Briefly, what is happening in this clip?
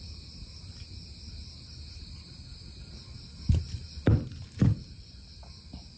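Steady high chirring of insects, like crickets.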